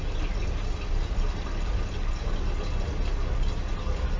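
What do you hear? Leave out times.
Freshly pressed Sangiovese red wine trickling and dripping from a basket press through a sieve and funnel into a glass demijohn, a steady run of liquid.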